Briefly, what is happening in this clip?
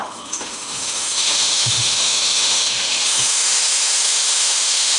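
Butter sizzling and spitting in a hot frying pan as a lemon-butter sauce is made.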